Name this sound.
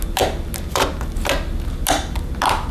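slime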